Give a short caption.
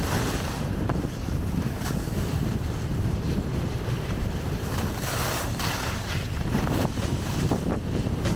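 Wind rushing over the microphone during a downhill ski run, with the hiss of skis on snow swelling several times with the turns.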